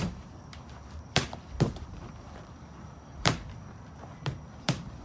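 Boxing gloves punching a freestanding heavy bag: six sharp thuds at an uneven pace, two of them in quick succession.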